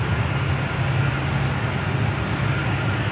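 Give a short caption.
Boeing C-135FR tanker's four CFM56 turbofan engines running at low thrust as it taxis.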